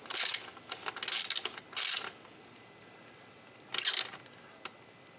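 Harbor Freight socket ratchet clicking in four short bursts as it is worked back and forth on the kickstand pivot bolt of a motorcycle.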